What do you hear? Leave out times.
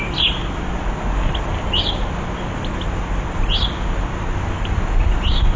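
A small garden bird calling.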